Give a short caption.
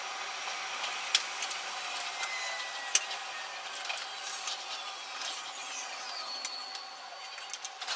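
Metro train running along the track, heard from the driver's cab, with many sharp clicks and squeals over a steady running noise.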